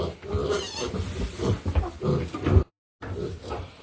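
Kunekune pigs grunting in short, irregular grunts. The sound cuts out briefly about three seconds in.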